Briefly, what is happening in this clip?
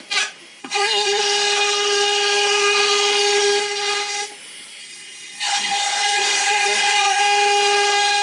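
Compact trim router running with a high whine while it is worked along the edges of wooden slats.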